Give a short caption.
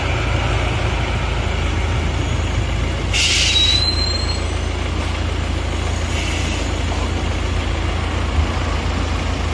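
Oslo Ekebergbanen light-rail tram.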